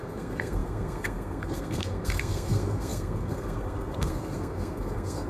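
A sheet of white paper being folded and creased by hand: soft rustles with a scattering of short, crisp crackles every second or so.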